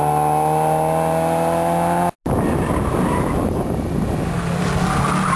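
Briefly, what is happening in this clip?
Fiat Cinquecento rally car accelerating away.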